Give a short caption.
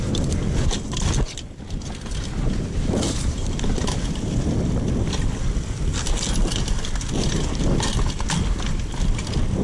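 Mountain bike ridden along a dirt trail: a steady low rumble of tyres and wind on the microphone, with frequent rattles and clicks from the bike over bumps.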